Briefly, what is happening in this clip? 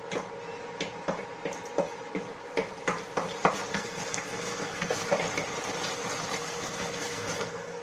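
Wooden spoon stirring shrimp paste in a stainless steel pan, knocking and scraping against the metal with short irregular clicks over a steady sizzle of the paste frying in oil.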